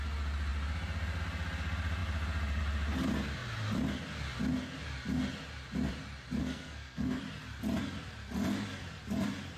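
Honda Sahara 300 single-cylinder motorcycle engine running, the engine still cold. It idles steadily, then from about three seconds in it is blipped over and over, about one and a half revs a second.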